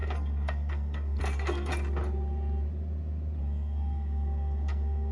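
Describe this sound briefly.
Compact crawler excavator hauling itself up a steep dirt slope with its arm and bucket: a steady low engine drone.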